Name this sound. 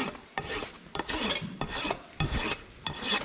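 hoof rasp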